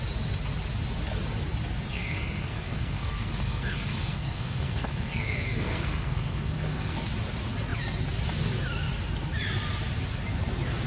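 Forest ambience: a steady high-pitched drone with a low rumble beneath, and scattered short falling chirps, most of them in the second half.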